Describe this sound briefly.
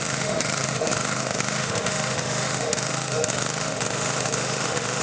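Small single-cylinder-type garden tractor engines running hard under load while dragging a weighted pulling sled. The engine note holds fairly steady.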